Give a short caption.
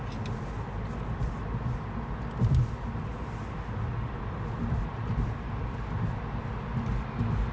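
Road noise heard from inside a moving car: a steady low rumble of tyres and engine.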